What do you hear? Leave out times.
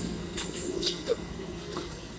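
Small birds chirping again and again over a steady low hum.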